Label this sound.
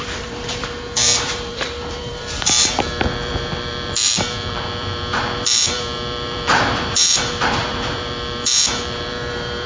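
tower strobe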